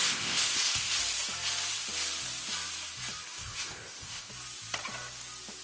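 Vegetables sizzling in a hot frying pan as they are sautéed and tossed, with short knocks from the pan. The sizzle fades steadily over a few seconds.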